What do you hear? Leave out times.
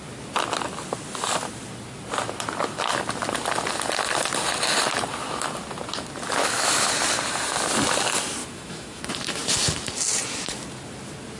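A plastic bag packed with cotton balls is pressed and rubbed by fingers, crinkling and crackling in irregular bursts. Quieter pauses hold only scattered small clicks.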